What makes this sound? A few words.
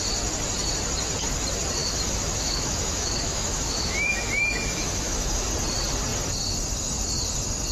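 insects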